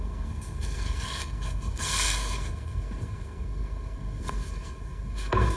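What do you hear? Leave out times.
Pages of a thick handmade-paper sketchbook being handled and turned.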